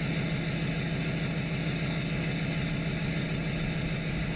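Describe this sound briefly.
2012 LML Duramax 6.6-litre V8 turbo-diesel idling cold through a 5-inch straight pipe to an 8-inch axle dump, a loud, steady, fast-pulsing exhaust note.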